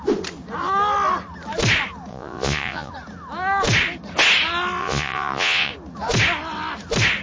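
Wooden sticks striking a person in a staged beating: about nine sharp blows in irregular succession, with short pitched cries between them.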